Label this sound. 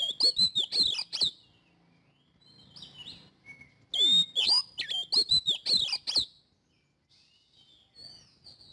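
magpie-robin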